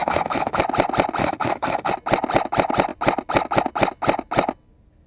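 Electric airsoft rifle (Lancer Tactical M4 SD AEG) firing a long full-auto burst of rapid, evenly spaced clicking shots. The burst stops suddenly about four and a half seconds in, and a second burst starts just before the end.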